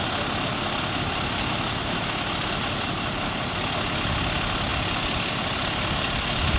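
An engine idling steadily: a continuous, even running noise that holds the same level throughout.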